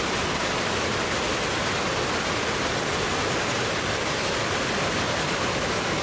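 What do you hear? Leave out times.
Mountain stream rushing over rocks and a small waterfall: a steady, even rush of water.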